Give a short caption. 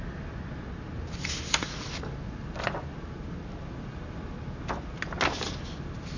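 Stiff paper cards being handled at a table: several short rustles and flaps.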